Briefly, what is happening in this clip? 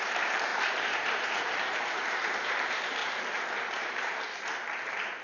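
Audience applauding.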